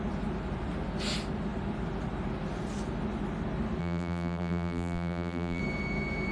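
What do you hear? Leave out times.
Running noise of an X10 commuter train: a steady low rumble with a few brief clicks.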